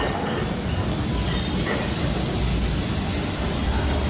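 The tail of a cat's meow cuts off right at the start, then only steady background hiss with a low rumble and no distinct sound.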